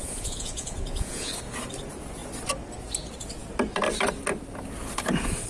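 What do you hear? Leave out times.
A few light metallic clicks and taps from a metal hand tool being fitted against the bolt of a BMW E36 door latch striker.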